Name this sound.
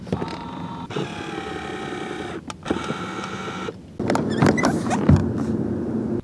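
electric motor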